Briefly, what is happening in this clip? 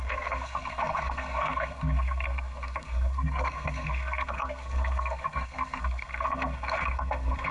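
Water splashing and gurgling against the hull of a small Northeaster Dory sailboat as it moves through choppy water, with a steady low rumble underneath.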